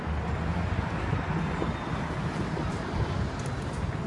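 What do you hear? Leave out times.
City street ambience.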